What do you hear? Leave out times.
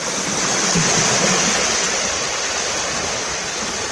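Small waves washing up on a sandy beach.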